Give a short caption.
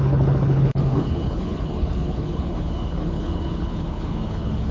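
Helicopter engine and main rotor running, heard inside the cabin as a loud, steady drone.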